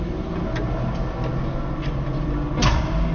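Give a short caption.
5-ton electric forklift truck driving with a load: a steady low rumble with a motor hum, broken by a few sharp knocks and clanks.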